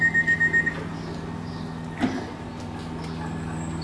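Electric multiple unit's door warning sounding: a quick run of about eight high beeps lasting just under a second, the signal that the doors are closing. After it, the standing train's steady electrical hum, with one click a little after two seconds in.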